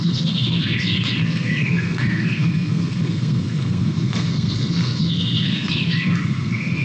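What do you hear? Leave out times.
Small wood campfire crackling, with several sharp pops spread through, over a steady low background noise.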